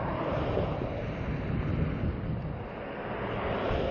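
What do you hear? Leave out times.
Wind rumbling on the microphone, mixed with road traffic going by.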